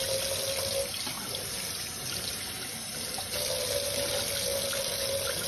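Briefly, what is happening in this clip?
Cold water running from a kitchen faucet into a stainless steel sink.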